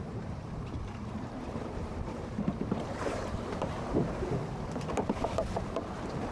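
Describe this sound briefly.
Wind buffeting the microphone over choppy water slapping a small boat, a steady rushing rumble.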